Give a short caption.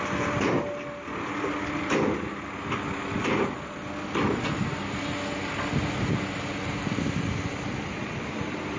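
Excavator dropping a bucket of soil and rock into a light Mitsubishi dump truck's bed over running diesel engines.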